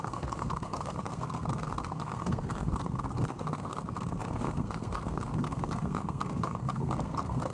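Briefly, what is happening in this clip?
Hooves of a group of ridden horses clip-clopping fast and steadily on an asphalt road, a dense rapid clatter of overlapping hoofbeats.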